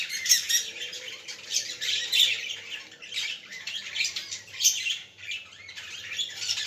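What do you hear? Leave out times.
Several caged budgerigars chattering and chirping all together in a dense, continuous stream of short high calls.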